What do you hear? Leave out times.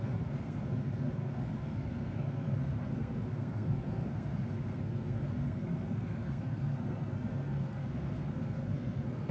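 Chicken in sauce simmering in a frying pan on an induction hob, over a steady low whir.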